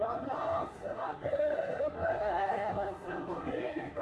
Kirkos, Addis Ababa, Éthiopie - Songs for wedding at the Ghion Hotel
Une dizaine d'hommes, une dizaine de femmes entonnent plusieurs chansons pour célébrer le mariage d'un couple qui se déroule. Beaucoup de caméras et d'appareils photos captent cet évènement, ainsi que les autres mariages autour. Il fait très beau. Un grand Soleil illumine la scène.
17 January 2015, 16:30